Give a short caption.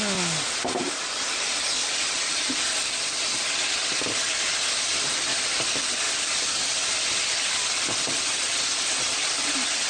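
Sliced mushrooms frying in a hot pan with a dark sauce, a steady sizzling hiss, while a plastic spatula stirs them.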